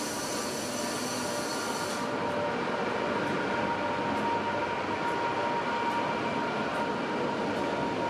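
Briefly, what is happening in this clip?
Passenger train rolling past a platform behind a Class 86 electric locomotive: steady wheel-on-rail running noise with a faint wheel squeal.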